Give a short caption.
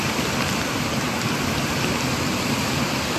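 Steady rushing of a muddy river in flood, a constant noisy roar of fast, turbulent water.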